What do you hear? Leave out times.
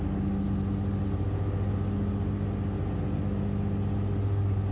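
Small gas engine of landscaping power equipment running loud and steady at a constant speed.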